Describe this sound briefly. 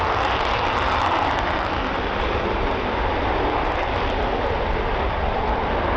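Jet noise from an F-15E Strike Eagle's twin Pratt & Whitney F100 turbofans running on the runway.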